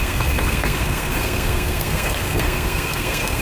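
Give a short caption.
Heavy rain falling steadily at night, with scattered drops ticking close by over a low, steady rumble.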